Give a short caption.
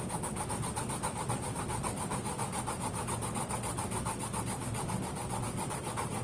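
A Navneet Yuva yellow coloured pencil rubbing across sketchbook paper in quick back-and-forth shading strokes, faint and continuous. The pencil is layering yellow over an orange-to-green gradient to blend the colours.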